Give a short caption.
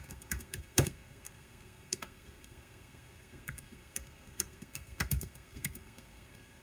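Typing on a slim white low-profile computer keyboard: quick runs of light key clicks broken by short pauses.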